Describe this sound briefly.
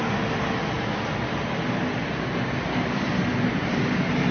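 Automatic film packaging machine wrapping bully sticks, running with a steady mechanical hum and a scatter of sharp clicks.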